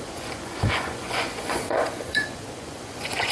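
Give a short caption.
Wooden spoon stirring stiff flour-and-milk pretzel dough in a glass mixing bowl: soft scraping with irregular knocks of the spoon against the bowl, a few of them ringing briefly.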